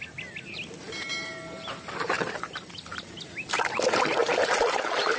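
A hand swishes and sloshes a plastic toy through a tub of muddy water, splashing steadily from about three and a half seconds in. Birds chirp in the background before the splashing starts.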